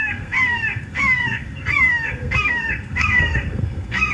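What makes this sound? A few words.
blue jay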